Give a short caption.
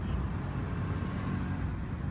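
Road traffic on a multi-lane city road: scooters, motorcycles and cars passing, a continuous engine and tyre rumble that swells each time a vehicle goes by.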